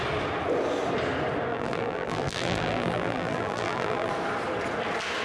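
Ice hockey play on the rink: a steady wash of skate and stick noise, with one sharp knock, a stick, puck or body hitting something, about two seconds in, over spectators' voices.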